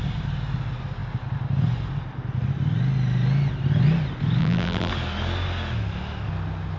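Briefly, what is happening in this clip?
Husqvarna Norden 901's 889 cc parallel-twin engine under way, its pitch rising and falling as the throttle is opened and closed.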